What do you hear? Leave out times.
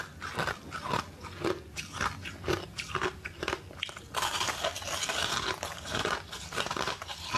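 Crushed ice being bitten and chewed.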